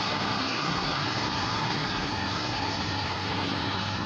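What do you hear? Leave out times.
Container freight train rolling past behind an EWS Class 66 diesel locomotive. The low hum of the locomotive's two-stroke diesel engine fades as it pulls away, under a continuous rumble of wagon wheels on the rails with thin, steady high whines. The whole sound slowly dies down.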